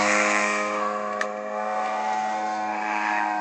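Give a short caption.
Radio-controlled model airplane's engine running at high throttle in flight.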